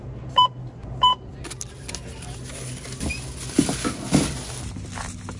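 Self-checkout scanner beeping: three short two-tone beeps about two-thirds of a second apart. Then a plastic shopping bag rustling, with small knocks as items go into it.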